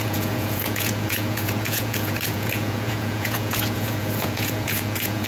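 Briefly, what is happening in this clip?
Deck of tarot cards being shuffled by hand.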